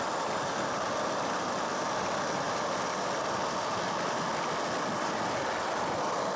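Steel ball-bearing wheels of a homemade wooden cart rolling on asphalt: a steady, loud rolling rattle that does not let up.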